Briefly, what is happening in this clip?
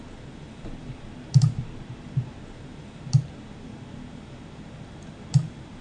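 Computer mouse clicking.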